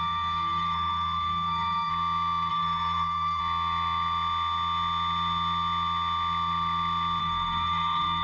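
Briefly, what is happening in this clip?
Electric motors and propellers of a camera-carrying RC aircraft, a high steady whine at constant pitch with a low hum beneath, heard through the onboard camera.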